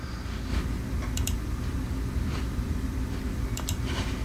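Computer mouse clicking a few times, with quick double clicks about one and a half seconds in and again near four seconds, over a steady low hum.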